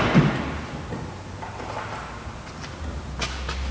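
Metal sockets clinking and clicking as a socket is swapped, a few separate sharp clicks. A low hum comes in near the end.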